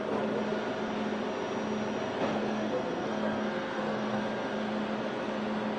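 Steady whirring hum of a Pfauter P 1503 CNC gear hobbing machine running, with a low tone that cuts in and out at intervals.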